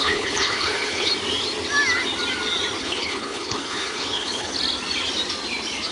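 Many small birds chirping and twittering, over the low, slowly fading running noise of an electric multiple-unit local train moving away down the line.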